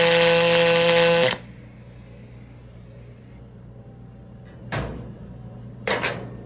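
MIG welding arc from an HTP Pro Pulse 220 MTS running 4043 wire on 1/8-inch aluminum: a loud, steady, strongly pitched buzz that cuts off abruptly about one and a half seconds in as the weld ends. A low steady hum remains, with two short knocks near the end.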